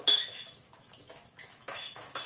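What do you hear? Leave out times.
Close-up eating sounds: fried chicken being bitten and chewed, with crunching and crackling and scattered clicks and clinks of cutlery on plates.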